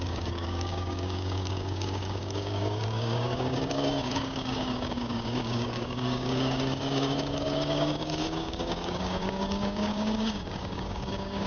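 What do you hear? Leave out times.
Kawasaki ZX-6R 636 sportbike's inline-four engine heard from on board while riding, its note rising and falling with the throttle through the corners, over a steady rush of wind noise.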